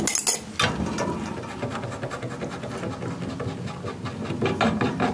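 Steel wrenches clicking against the gas line fitting at a water heater's gas control valve, then a quiet, steady scraping of metal threads as the steel gas pipe is unscrewed from the valve, with a few more small metallic clicks near the end.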